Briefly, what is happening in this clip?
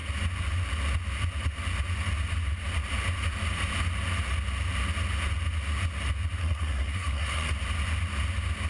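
Motorcycle riding at a steady cruising speed: a constant low wind rumble on the microphone mixed with engine and tyre noise, unchanging throughout.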